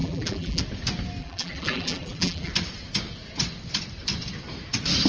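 Sharp metallic clicks and clinks of steel rebar being tied into a beam cage with tie wire and pliers, a few a second at irregular spacing, over a steady low rumble.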